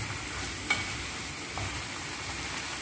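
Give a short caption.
Chicken breast pieces and onion sizzling steadily in oil in a nonstick frying pan while being stirred with a wooden spatula, which knocks sharply against the pan a few times.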